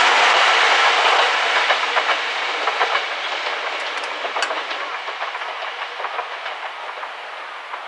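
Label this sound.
level crossing train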